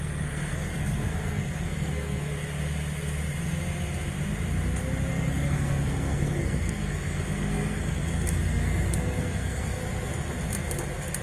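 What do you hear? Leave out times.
Alexander Dennis Enviro400 MMC double-decker bus heard from inside the passenger cabin: a steady low engine drone.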